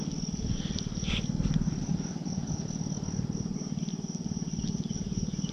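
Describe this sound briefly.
Steady high-pitched insect trilling with a fine rapid pulse, over a low rumbling noise, with a few faint knocks.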